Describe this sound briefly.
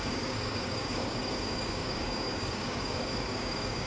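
Steady flight-deck noise of a Boeing 737-700 in flight on approach: an even rush of airflow mixed with its CFM56 jet engines running at constant power, with a thin steady high tone over it.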